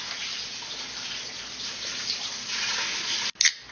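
Liquid from several drink cans pouring at once into a large plastic tub of punch, a steady splashing. Near the end the pouring cuts off and a can's pull tab snaps open with a sharp crack.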